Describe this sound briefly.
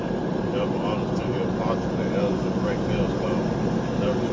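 Steady engine and road noise heard from inside a vehicle cabin cruising on a highway, with a constant low hum. Indistinct voices murmur over it at times.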